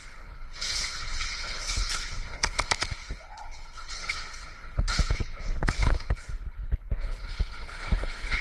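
Airsoft gunfire: sharp pops and cracks of airsoft guns and BB hits over a noisy hiss. There is a quick run of cracks about two and a half seconds in and another cluster around four and a half to five and a half seconds in.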